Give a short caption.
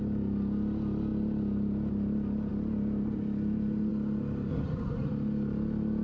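CFMoto CForce ATV engine running steadily as the quad climbs a rough dirt track at low speed.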